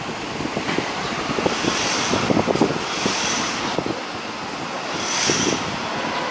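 Kobe Municipal Subway train running on the rails, with a steady rumble and short high-pitched wheel squeals that come and go four times.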